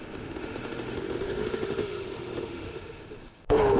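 Dirt bike engines running: a steady buzzing engine at moderate level, then an abrupt jump near the end to a close, much louder dirt bike engine whose pitch wavers up and down as the throttle is blipped.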